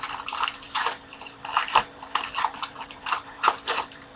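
Baseball card pack wrapper being torn open and crinkled by hand: an irregular run of crackles and rustles that stops shortly before the end.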